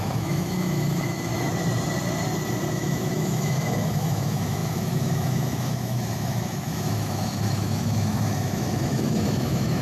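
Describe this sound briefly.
Oxy-fuel gas cutting torch burning through thick steel with a steady hiss as it cuts a circle.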